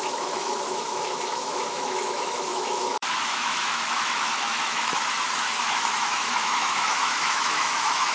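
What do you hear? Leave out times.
Water spraying steadily from an LED shower head, which lights itself with a small turbine driven by the water flow.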